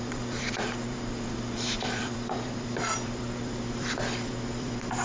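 Kitchen knife cutting strawberries on a wooden cutting board: about six light knocks of the blade meeting the board, spaced irregularly a second or so apart, some with a short swish of the cut.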